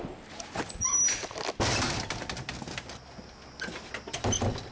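A house door being opened and shut as someone walks out, with a series of knocks, clatters and footsteps and a brief squeak about half a second in. A faint steady high tone comes in about halfway through.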